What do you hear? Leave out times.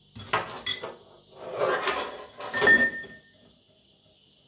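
Wire whisk stirring milk in an enamel pot to dissolve the sugar, a light rapid scraping and clinking.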